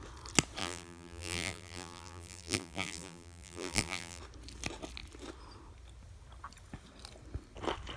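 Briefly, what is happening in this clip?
Close-miked chewing of crunchy raw salad (lettuce, red cabbage, shredded carrot, cucumber), with irregular sharp crunches.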